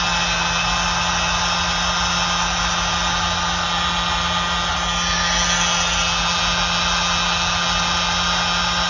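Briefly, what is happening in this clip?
Small electric mini blower running steadily with a whirring motor hum, blowing a stream of air through a tube attachment over wet acrylic paint.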